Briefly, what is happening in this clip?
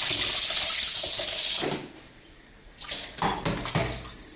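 Kitchen tap running, its water splashing over grapes on a plate held above a steel sink basin.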